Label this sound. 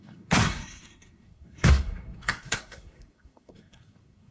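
door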